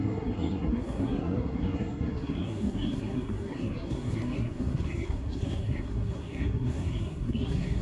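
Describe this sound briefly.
A steady low mechanical rumble, with many short, high bird chirps scattered over it.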